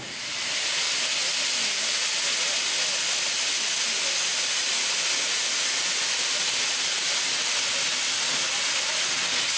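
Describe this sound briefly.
Victorian Railways R class steam locomotive blowing off steam.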